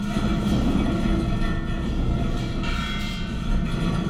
fence wires near Silbury Hill and Long Barrow
contact mics on fence wire catching wind and grass sounds